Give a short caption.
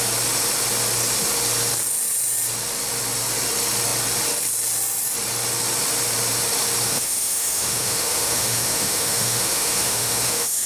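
Small bench belt grinder running, its abrasive belt grinding down a neck knife's epoxied handle: a steady motor hum under a loud sanding hiss, with brief breaks several times.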